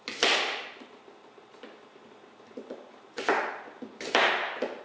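A large kitchen knife chopping apples on a plastic cutting board: five sharp chops at uneven intervals, the first about half a second in and the rest close together in the second half, each with a short ring-out, plus a few lighter knocks.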